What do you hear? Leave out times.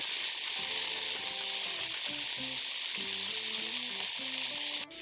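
Thin-sliced sirloin steak sizzling in hot sunflower oil in a stainless steel skillet, a steady sizzle.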